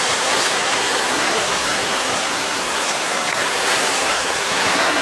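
Ocean surf washing steadily onto the beach.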